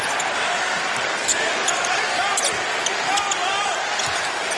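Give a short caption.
Basketball game on a hardwood court: a ball dribbling over steady arena crowd noise.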